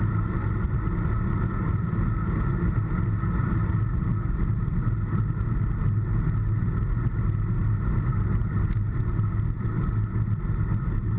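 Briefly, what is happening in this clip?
Steady rush of wind buffeting a bike-mounted action camera's microphone at road-riding speed, with the hum of the road bike's tyres on tarmac.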